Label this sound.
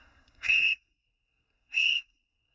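whistle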